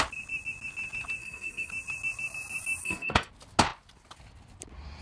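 Scissor car lift coming down, its lowering warning beeper giving a rapid high-pitched beeping for about three seconds. A knock comes as the beeping starts and another as it stops, then a louder, sharp knock about half a second later.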